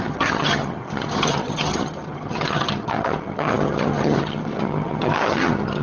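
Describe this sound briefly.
Irregular rattling and clattering of parts being handled, including a plastic cable drag chain whose links clack as it is fitted along a CNC machine's gantry.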